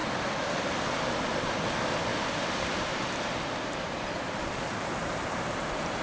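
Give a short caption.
Shallow waves washing over sand at the water's edge.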